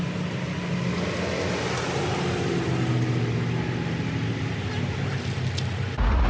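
Parking-lot traffic: a low steady engine hum that slowly swells as a vehicle passes. About a second before the end, a sudden, much louder low rumble cuts in.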